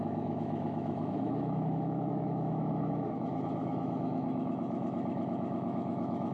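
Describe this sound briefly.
Small fishing boat's engine idling, loud and steady.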